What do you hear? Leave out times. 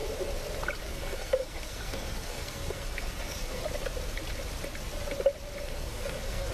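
Water heard through an underwater camera.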